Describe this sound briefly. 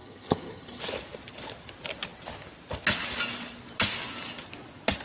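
A hoe's metal blade chopping into hard, dry earth.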